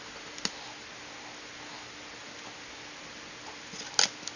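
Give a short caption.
Sharp taps and clicks from a wooden ruler and pencil being handled on a paper-covered desk.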